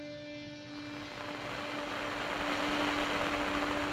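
A steady engine-like drone with a rushing noise, fading in and growing louder over the few seconds.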